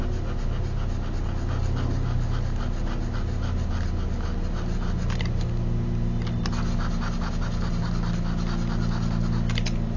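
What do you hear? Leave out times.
Stylus scratching across a drawing-tablet surface in quick, repeated strokes, sketching circles.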